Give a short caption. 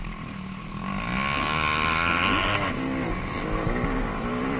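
Off-road motorcycle engine heard close up from the bike being raced, revving up and dropping back again and again as the rider accelerates and shifts, with a few short knocks from the bike hitting bumps early on.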